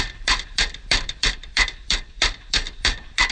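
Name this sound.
hammer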